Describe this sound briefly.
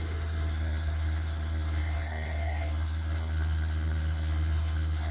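Heavy machinery engine running steadily with a deep hum and an intermittent whine over it, the engine of a truck-mounted boom lift.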